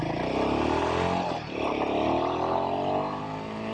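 Royal Enfield Himalayan 452's single-cylinder engine on its stock exhaust accelerating through the gears: the revs climb, drop briefly at an upshift about one and a half seconds in, then climb again and level off near the end.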